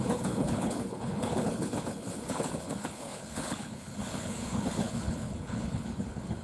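Freight wagons rolling past on the rails, their wheels clacking over rail joints; the clacking thins and the sound fades somewhat toward the end as the last cars move away.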